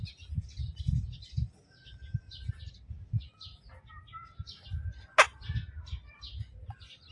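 Small birds chirping and twittering throughout, with a few short whistled notes. A single sharp click about five seconds in.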